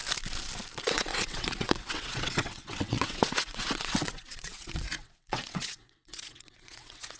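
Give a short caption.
Clear plastic wrapping and cardboard crinkling and tearing as trading-card packs are pulled from a blaster box by hand.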